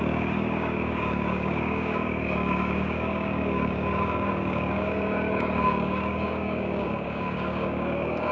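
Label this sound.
lawn mower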